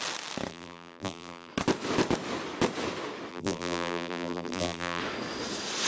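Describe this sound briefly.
Nova Pyrotechnics Firestorm consumer firework cake (75 shots, 20, 25 and 30 mm tubes) firing in rapid sequence.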